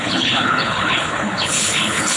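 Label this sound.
aerosol can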